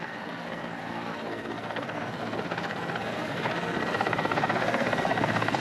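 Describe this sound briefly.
Helicopter approaching, its engine and rotor noise growing steadily louder.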